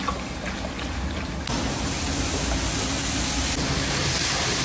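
Diced potatoes and vegetables frying in oil in a large kazan as they are stirred with a metal skimmer. A steady sizzling hiss starts abruptly about one and a half seconds in and grows louder near the end. Before it come a few light clinks.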